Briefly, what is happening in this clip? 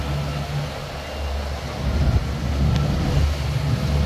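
Twin outboard motors running steadily with a low drone, over the rush of the boat's wake and wind.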